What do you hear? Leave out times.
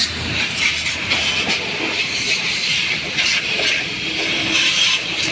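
High-pressure washer jet spraying water onto a scooter's plastic leg shield and floorboard, a steady loud hiss.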